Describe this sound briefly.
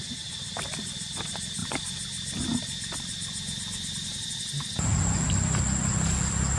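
Steady, high-pitched insect drone, with a few faint clicks.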